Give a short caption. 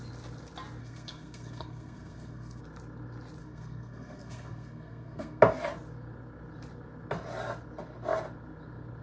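Kitchen knife slicing a red onion on a wooden cutting board.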